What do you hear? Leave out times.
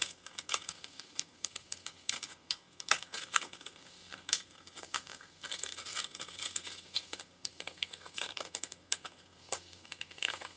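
Plastic toy packaging being crinkled and torn open by hand: irregular crackles, rustles and small sharp clicks throughout.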